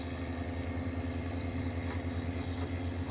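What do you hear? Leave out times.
Diesel engine of a Caterpillar crawler bulldozer running as it pushes a load of sand.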